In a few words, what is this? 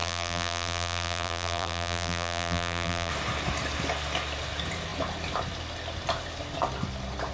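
sizzling pot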